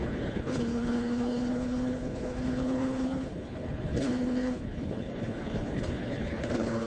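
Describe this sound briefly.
Yamaha motocross bike's single-cylinder engine under hard acceleration, its pitch climbing through each gear and dropping back at each shift or throttle lift, several times over. Wind rushes over the helmet-mounted microphone throughout.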